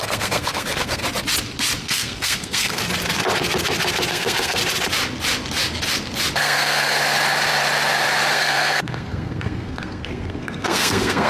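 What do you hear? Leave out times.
Brushes scrubbing soapy, foam-covered car parts (a car battery, the underbody, an engine part) in quick back-and-forth strokes.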